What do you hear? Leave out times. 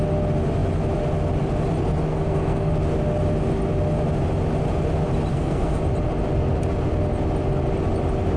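Inside a 2016 Gillig CNG bus cruising at highway speed: its Cummins Westport natural-gas engine and Allison transmission drone steadily under road and tyre noise, with a constant hum held at one pitch.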